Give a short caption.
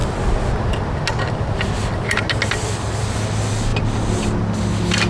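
Scattered metallic clicks and rubbing as the Comet CHA-250B HF antenna is lifted free of the top of the push-up mast.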